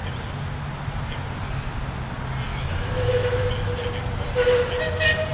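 Distant Puffing Billy locomotives 7A and DH5 working, heard as a steady low rumble, with faint higher tones coming in over the last few seconds.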